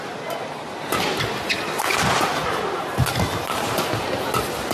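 Badminton rally: sharp, irregular cracks of rackets striking the shuttlecock, the loudest about two seconds in, with softer thuds of the players' footwork on the court in between.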